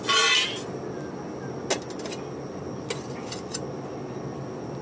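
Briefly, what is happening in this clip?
Stainless steel plates, bowls and pot lids clinking, knocking and scraping as they are handled and set down.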